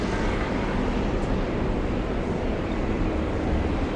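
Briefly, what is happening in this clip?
Steady city street traffic noise: an even low rumble and rush of passing vehicles on a busy avenue, with no single event standing out.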